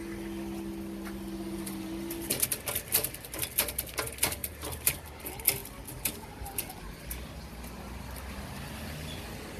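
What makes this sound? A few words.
car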